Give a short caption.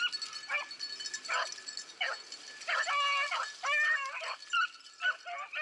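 Rabbit-hunting beagles baying.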